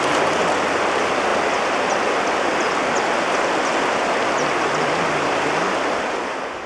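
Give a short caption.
Rushing river water.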